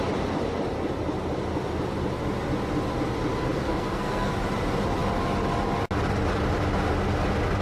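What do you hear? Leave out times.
Loud, steady engine-room noise from a ferry's running Wärtsilä 8L50DF eight-cylinder dual-fuel engines.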